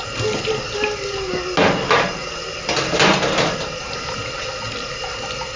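Tap water running into a stainless steel sink while a small dish is washed under it by hand, with a few sharp clatters of the dish against the sink about one and a half and three seconds in.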